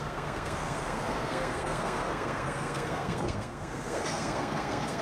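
Steady rumble of road traffic, with one sharp knock about three and a half seconds in.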